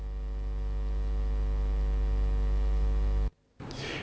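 Loud, steady electrical mains hum: a low buzz with a ladder of overtones that cuts off suddenly about three and a half seconds in.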